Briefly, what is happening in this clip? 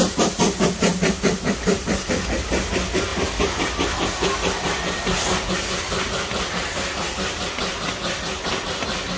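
NA class narrow-gauge steam tank locomotive passing close by.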